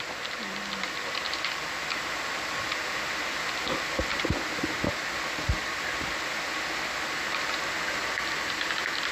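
Computer keyboard typing, scattered light key clicks with a few louder strikes about three and a half to five and a half seconds in, over a steady hum of control-room equipment.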